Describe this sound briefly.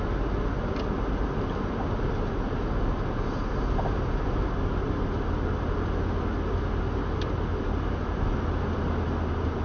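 Road noise of a car at highway speed, heard from inside the cabin: a steady low rumble of tyres and engine.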